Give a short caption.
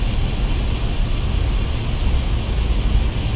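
Steady loud rumbling noise, heaviest in the low end, with no clear pitch or rhythm.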